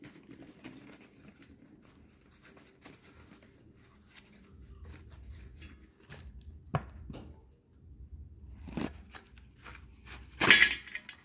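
Cardboard boxes of slate pencils and their paper wrapping being handled and torn open, with light rustling and small clicks. A few sharper clatters come from slate pencils knocking against a metal pan, the loudest about ten and a half seconds in.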